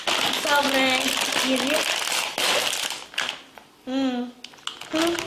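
Plastic snack bag crinkling as it is handled and pulled open, with voices over it.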